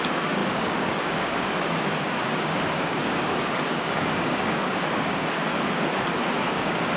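Steady rain falling, an even hiss, with one faint tick about half a second in.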